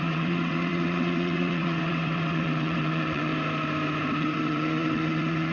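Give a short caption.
Sport motorcycle engine heard from the rider's seat over wind rush.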